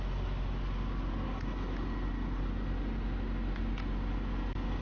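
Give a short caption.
Steady drone of idling engines with a continuous low hum.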